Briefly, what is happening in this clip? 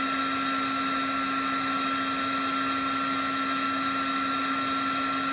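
Electric heat gun running steadily, a constant motor whine over rushing air, blowing hot air onto an exhaust manifold's heat riser spring.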